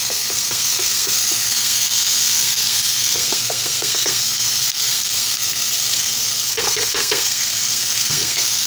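Sliced onion and bell pepper sizzling steadily as they go into a hot skillet of pork-chop drippings and are sautéed, with a brief run of sharp clicks about six seconds in.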